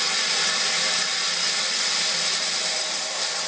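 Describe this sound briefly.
Steel BBs poured from a glass into a galvanized metal trash can.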